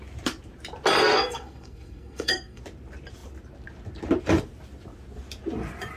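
Eating utensils clinking and tapping against bowls and plates as people eat, with a louder ringing clink about half a second in and another about a second and a half later, then lighter knocks.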